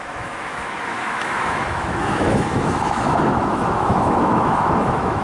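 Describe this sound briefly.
A vehicle passing on the highway.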